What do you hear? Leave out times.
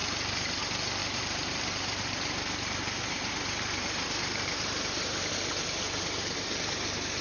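Massey Ferguson 135 tractor engine running steadily under load, driving a tube-well pump through its PTO shaft and belt, with a steady rushing hiss of pumped water pouring out.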